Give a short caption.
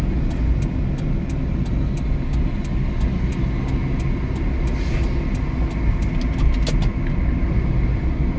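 Car driving: a steady low engine and road rumble with scattered light clicks.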